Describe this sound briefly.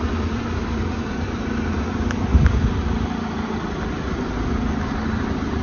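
2002 MG MGF's four-cylinder engine idling steadily.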